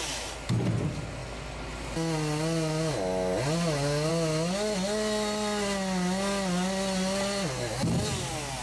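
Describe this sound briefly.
Gasoline chainsaw cutting through a tree trunk, its engine pitch sagging under load and picking up again.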